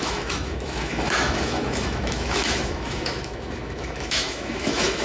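Light handling noises as a cellular shade's lift cord is wrapped around a tape measure: faint rustling with three small clicks spread through.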